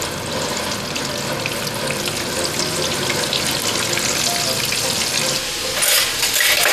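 Battered monkfish pieces deep-frying in hot oil in a wok, the oil sizzling and bubbling steadily. A few sharp clicks come near the end.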